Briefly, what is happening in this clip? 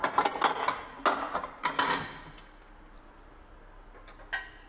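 Metal clattering and scraping as the air fryer oven's wire rack and a stainless steel tray are handled while the roast pork belly is taken out: a few light clicks.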